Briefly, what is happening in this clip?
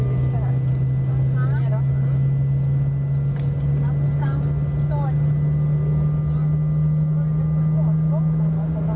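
Airliner cabin noise while taxiing: a loud, steady engine hum that rises slowly in pitch, with thin steady whines above it and faint voices in the cabin.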